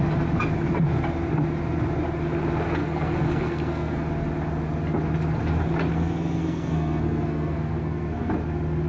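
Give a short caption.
Caterpillar mini excavator's diesel engine running steadily, with knocks and grinding clatter of river stones being dug and moved by the bucket several times.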